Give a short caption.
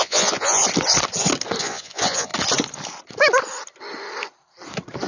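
Repeated scraping, knocking and rustling under a dresser as a long-handled grabbing tool prods at a possum.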